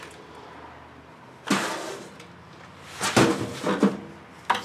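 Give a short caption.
Hard objects being handled and set down, clattering and clinking in about half a dozen separate bursts.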